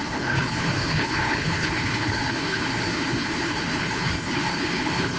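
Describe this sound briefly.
Electric countertop blender switched on with a sudden start and running steadily, churning blanched, peeled tomatoes into purée with no water added.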